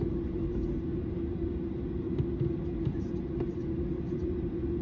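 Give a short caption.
Airliner cabin noise while taxiing: a steady jet-engine hum with one held tone over a low rumble from the wheels rolling on the taxiway, with a few faint ticks.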